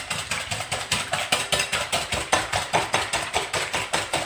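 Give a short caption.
Wire whisk beating an egg and sugar mixture by hand in a bowl.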